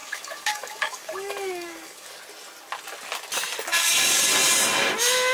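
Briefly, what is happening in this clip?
Light clicks and knocks.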